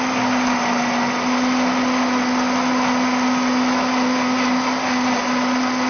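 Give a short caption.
Electric countertop blender running as it blends a pink fruit drink.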